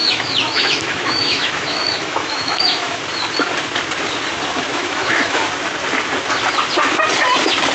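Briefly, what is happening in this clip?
Free-ranging chickens clucking.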